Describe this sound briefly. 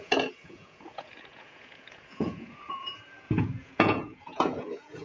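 A steel ladle scraping and clinking against a metal cooking pot as thick frying masala is stirred: a run of irregular sharp clinks and short scrapes.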